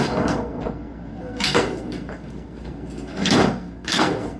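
A few sharp knocks and rattles from a tabletop foosball game as the plastic players strike the ball and the metal rods knock in the table's sides.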